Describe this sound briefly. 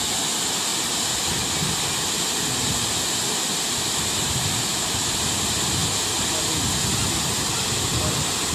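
Waterfall: a steady rush of water falling over rock ledges.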